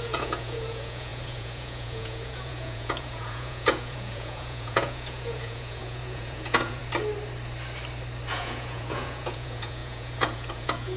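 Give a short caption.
Meat sizzling on a tabletop grill.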